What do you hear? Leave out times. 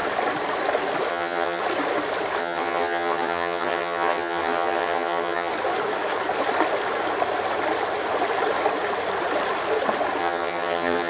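Shallow, rocky brook rushing and babbling steadily over stones.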